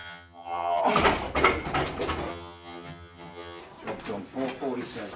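A man groaning and gasping under the strain of a heavy leg-press set at 550 lb, with a loud heavy thump about a second in and more strained vocal sounds near the end.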